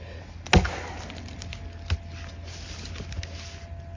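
A single axe blow chopping into a log, one sharp loud strike about a second in, followed by a faint knock about a second later.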